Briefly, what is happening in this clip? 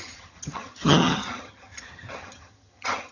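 A dog playing tug-of-war with a rope toy, making vocal noises in irregular short bursts.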